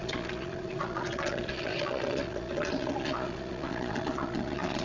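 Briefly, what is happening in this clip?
Thick, creamy ice cream base poured from a plastic mixing bowl into the frozen freezer bowl of a Cuisinart ice cream maker, trickling and splashing unevenly.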